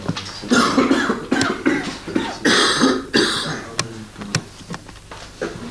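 A person coughing and clearing their throat, several rough bursts between about a half and three and a half seconds in, with a few small clicks.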